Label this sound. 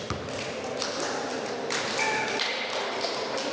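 gym chatter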